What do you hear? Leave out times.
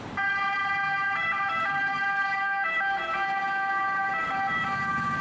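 Fire trucks' diesel engines rumbling and growing louder as they move off.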